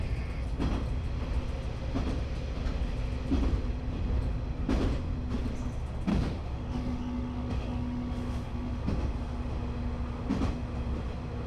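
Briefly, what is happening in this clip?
Diesel railcar running along the line, with the rumble of the wheels and irregular clicks as they pass over rail joints.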